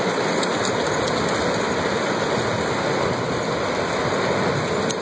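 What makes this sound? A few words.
ocean surf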